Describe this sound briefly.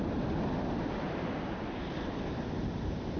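Surf washing onto a beach in a steady roar of breaking waves, with wind buffeting the microphone.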